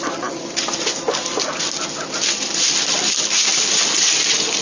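Chickens clucking softly a few times in the first second or so, then a run of crackling and crunching in dry leaf litter underfoot, loudest in the second half.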